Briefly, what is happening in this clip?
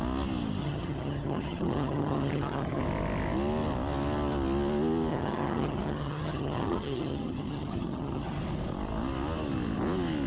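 Motocross dirt bike engine heard on board while riding.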